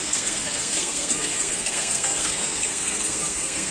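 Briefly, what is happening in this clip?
Aquarium aeration running: a steady rush of bubbling water from the tank's air line and filter.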